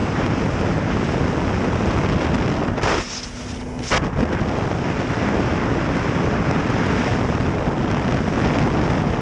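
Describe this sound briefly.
Snowmobile running at speed, almost buried under heavy wind noise on the microphone.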